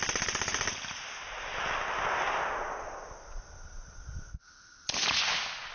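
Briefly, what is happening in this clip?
A suppressed M16 rifle firing.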